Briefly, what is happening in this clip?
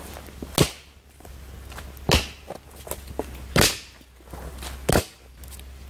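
Dry dead sticks being snapped by hand.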